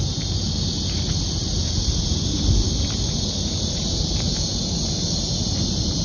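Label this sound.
insects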